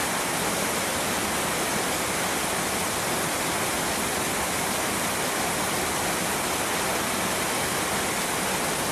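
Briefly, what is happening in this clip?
Heavy rain pouring steadily through tree foliage: a continuous, even hiss with no thunder claps.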